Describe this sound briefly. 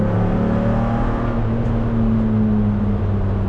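Race car engine and road noise heard from inside the stripped, roll-caged cabin at track speed.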